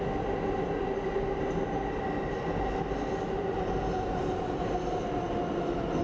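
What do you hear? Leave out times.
R160 subway train running at speed through a tunnel, heard from inside the car: steady wheel and track noise under the whine of the propulsion.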